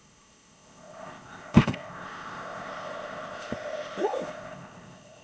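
A sharp knock about one and a half seconds in, then a swelling rush of air with a steady whistle over a helmet camera's microphone as a rope jumper falls from a 50 m chimney, and a short rising whoop near the end.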